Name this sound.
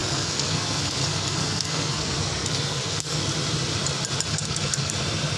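range hood fan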